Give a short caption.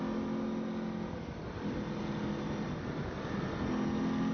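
ATV engine running under way, its note steady for long stretches.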